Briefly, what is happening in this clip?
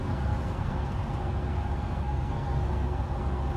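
Scania N230UD OmniCity double-decker bus under way, heard from a seat inside: a steady engine drone with road noise.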